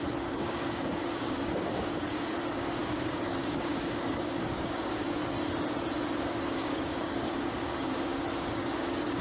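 CLAAS Lexion 530 combine harvester running under load while harvesting barley: engine and threshing machinery giving a steady, even drone with a constant hum.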